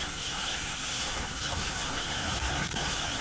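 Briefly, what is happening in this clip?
Water rushing and splashing along a sea kayak's hull as it surfs a wave, heard close up from a camera on the deck, with a few sharper splashes or knocks.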